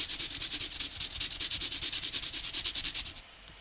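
Pencil point rubbed back and forth on the coarse sandpaper of a sharpening pad, a quick, even run of dry scraping strokes as the lead is sanded to a long tapered point. The scraping stops about three and a half seconds in while the pencil is twisted.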